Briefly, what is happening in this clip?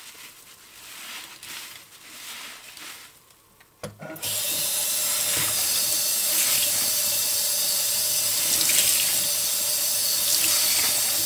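Soapy, foam-laden sponges squeezed and scrubbed by gloved hands, giving soft, irregular wet squelches and crackling foam.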